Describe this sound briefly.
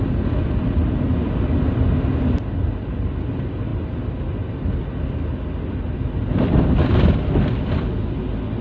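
Car driving along a road, heard from inside the cabin.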